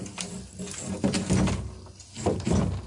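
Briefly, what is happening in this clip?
Long wooden planks being handled on a trestle rack: a run of knocks.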